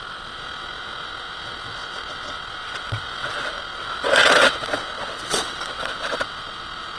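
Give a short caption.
A steady, high buzzing tone made of several pitches at once, with a fine pulsing texture, running on without a break.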